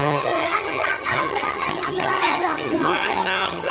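Many children's voices shouting and calling over one another at once while they play kabaddi.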